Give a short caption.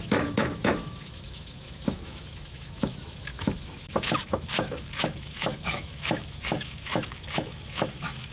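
Knives slicing and chopping vegetables on thick wooden chopping boards.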